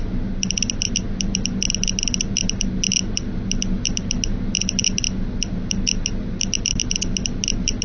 Geiger Tick Low
A Geiger counter ticks at low level radiation.
Radiation Detector: Mazur Instruments PRM-9000 (analogue ticking)
Beep, Geiger, Geiger-Counter, Radiation, Radioactive, Tick